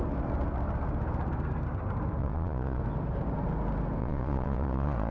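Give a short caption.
Motorcycle engine running while riding in traffic, under heavy wind rumble on the helmet-mounted microphone.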